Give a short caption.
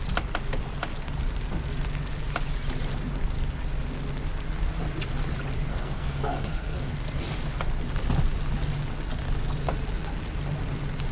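Small boat on open water: a steady low hum with scattered light knocks and clicks on the hull and gear.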